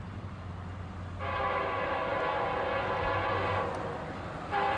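Norfolk Southern SD60-series diesel locomotives approaching under power, their engines running as a steady low rumble, while the lead unit's air horn sounds two long blasts for the grade crossing. The first blast starts about one and a half seconds in; the second starts near the end and runs on.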